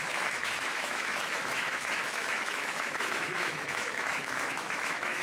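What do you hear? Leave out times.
Audience applauding steadily, a dense, even clatter of many hands clapping at once.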